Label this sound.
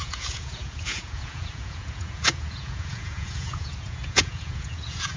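digging bar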